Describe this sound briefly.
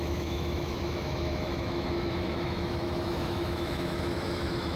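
Boeing 787 Dreamliner's twin turbofan engines at taxi power as the jet rolls past close by: a steady jet whine that swells and slides down in pitch as it passes.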